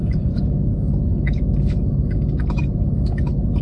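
Irregular small clicks and crackles of plastic squeeze bottles being handled and squeezed as lemon juice is squirted from a lime-shaped squeeze bottle into a plastic drink bottle, over a steady low hum.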